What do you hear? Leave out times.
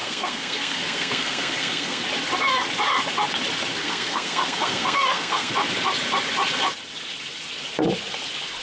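Chickens clucking in quick repeated calls through most of the stretch.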